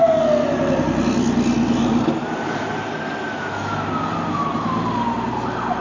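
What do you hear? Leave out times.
LAFD emergency vehicle siren sounding a wail.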